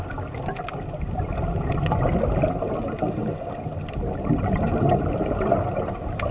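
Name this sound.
scuba bubbles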